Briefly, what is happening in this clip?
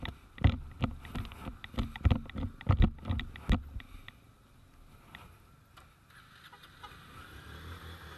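Motorcycle running under wind noise.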